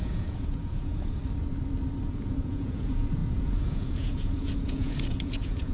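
Steady low rumble of wind and clothing noise on a chest-mounted camera's microphone. From about two thirds of the way in, a quick run of crunching clicks from boots walking on snow-covered ice.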